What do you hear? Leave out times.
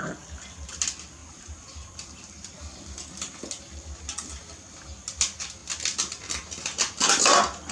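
A litter of puppies eating from plastic plates on concrete.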